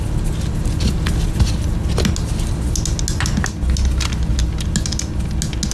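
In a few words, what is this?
rolling pin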